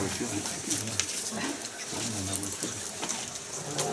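Low murmur of indistinct voices talking quietly in a hall, with a few light knocks and rustles.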